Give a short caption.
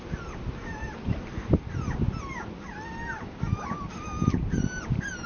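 Chocolate Labrador retriever puppies whimpering and squeaking.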